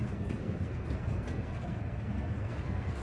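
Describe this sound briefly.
Freight train cars rolling past at close range: a steady low rumble with irregular wheel clatter over the rail joints.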